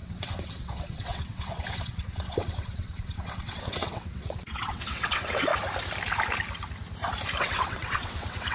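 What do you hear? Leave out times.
Water sloshing and splashing in irregular bursts, over a steady low hum.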